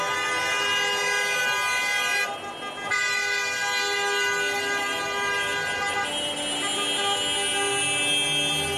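Many car horns honking together in celebration, several steady tones held and overlapping, with a short break about two and a half seconds in.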